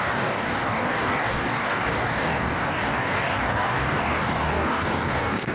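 Steady hiss of city street traffic from cars on a busy downtown road, with a brief scratchy noise near the end.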